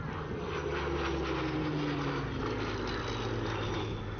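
Supermarine Spitfire Mk Vb's Rolls-Royce Merlin V12 engine running at display power as the fighter flies past, its pitch falling steadily as it goes by.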